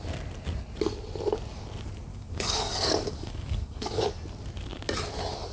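A metal spatula stirs and scrapes a dry mix of roasted wheat flour and khoa around a steel karahi, making irregular gritty scrapes. A couple of sharp clinks sound where the spatula strikes the pan, about a second and one and a half seconds in.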